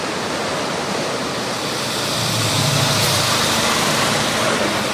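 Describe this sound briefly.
Heavy rain and rushing floodwater, a steady loud hiss, with vehicles driving through the water on the flooded road.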